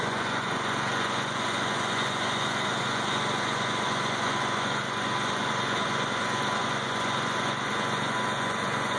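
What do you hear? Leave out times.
Engine of a homemade hydraulic water well drilling rig running steadily while it drills, with an even pulsing beat and a thin steady whine over it.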